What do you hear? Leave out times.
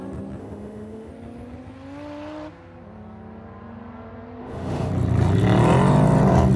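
Drag racing cars' engines: one car running past loudly and fading off down the strip.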